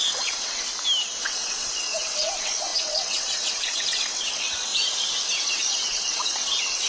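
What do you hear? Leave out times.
Outdoor nature ambience of many birds chirping and calling over a constant high insect drone.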